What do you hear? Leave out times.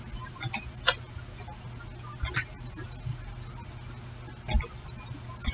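Computer mouse clicking, faint.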